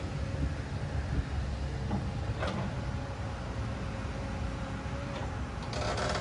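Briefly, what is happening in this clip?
Hyundai 220LC-9S crawler excavator running while it digs and dumps sand: a steady diesel engine rumble with hydraulic work.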